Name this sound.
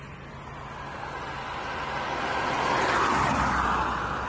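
car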